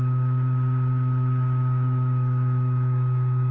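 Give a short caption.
RC plane's motor and propeller running steadily, heard from a camera mounted on the plane.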